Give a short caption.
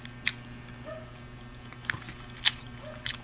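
Close chewing and mouth clicks of a person eating, scattered irregularly over a steady low hum.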